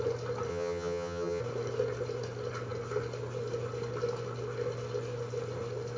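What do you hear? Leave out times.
Bathroom tap running steadily into a sink, over a steady low hum.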